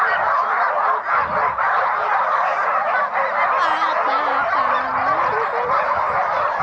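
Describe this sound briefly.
A dense, unbroken chorus of dozens of dogs barking and yelping together.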